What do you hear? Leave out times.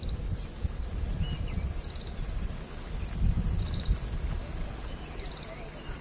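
Rural wetland ambience.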